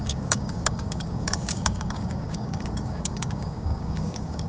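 SB7 spirit box sweeping through radio stations: scattered short clicks and crackles, about three or four a second, over a low steady hum.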